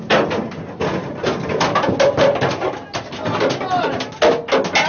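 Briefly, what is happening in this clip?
Repeated sharp thumps and slaps of a large mahi-mahi (dolphinfish) thrashing on a boat deck, mixed with people's excited voices.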